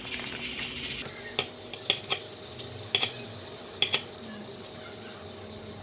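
Plastic pouch crinkling as it is peeled off a grilled eel, then kitchen scissors snipping through the eel and metal tongs clicking against the ceramic plate: about seven sharp clicks, several in quick pairs.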